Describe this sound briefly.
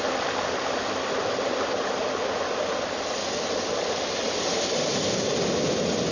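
Small waves washing up and drawing back over a shingle beach of rounded pebbles.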